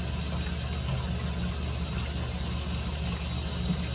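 Steady low machine hum with an even hiss, with one brief tap near the end.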